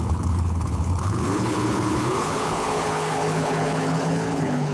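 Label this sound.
dragster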